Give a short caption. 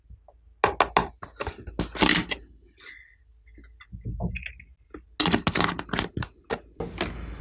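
Clicks and rattles of small plastic glitter containers being handled, with glitter and sprinkles poured into a glass baking dish. The sounds come in irregular clusters with quiet pauses between them.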